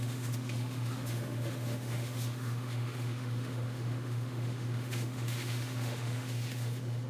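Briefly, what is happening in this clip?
Water running from a lab sink faucet into a film developing tank and splashing, as the film is rinsed between chemical steps. A steady low hum runs underneath.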